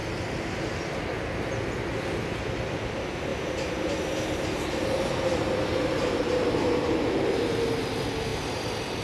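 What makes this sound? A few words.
engine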